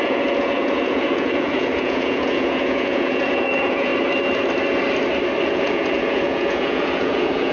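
O gauge three-rail model train, a pair of Lionel diesel locomotives pulling a string of coal hoppers, running along the track with a steady hum of motors and the rolling of wheels on rail. A brief high squeal about three and a half seconds in.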